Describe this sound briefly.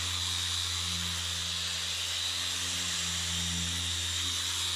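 Harbor Freight dual-action polisher running steadily with a 4-inch foam pad, polishing a jet ski's hull: a strong low hum under a high whine, wavering slightly in tone as it is worked.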